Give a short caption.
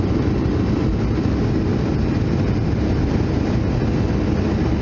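Boeing 737-500 cabin noise over the wing: the CFM56 engines at takeoff and climb power make a loud, steady rush with a deep rumble, as the aircraft lifts off and climbs away.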